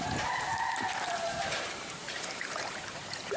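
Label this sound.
rooster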